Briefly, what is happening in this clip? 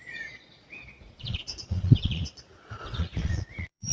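Several songbirds singing, with short high trills and chirps.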